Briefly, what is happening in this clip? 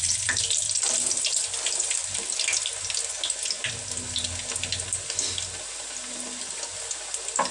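Bread chops deep-frying in hot oil in a kadai.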